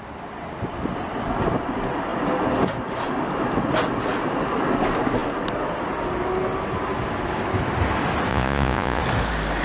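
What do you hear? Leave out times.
Trams running on street track amid road traffic, a steady rumble.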